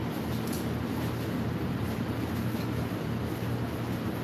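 Steady, loud rumbling hum with a low drone under an even hiss, like a running machine.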